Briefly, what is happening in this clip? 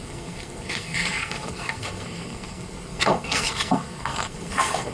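Paper pages of a hardcover picture book being turned by hand.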